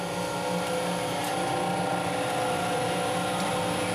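Small Vincent screw press running steadily under its variable-frequency drive while frac-drilling cuttings feed into it: an even machine hum with several held tones over a hiss.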